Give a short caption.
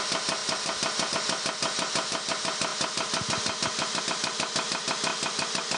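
A 20-ton air-over-hydraulic bottle jack's air-driven pump runs in a rapid, even pulsing as the press ram pushes a cold, stuck shaft out of a cast-iron flat belt pulley hub.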